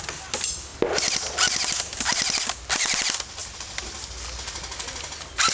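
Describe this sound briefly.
Airsoft guns firing full-auto: several short rattling bursts of rapid pellet shots.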